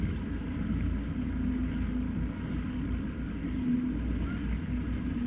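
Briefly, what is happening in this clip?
Motorboat engine running steadily at speed, its pitch wavering a little over a constant low rush of wind and water.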